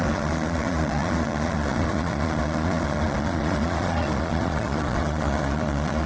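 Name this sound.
combine harvester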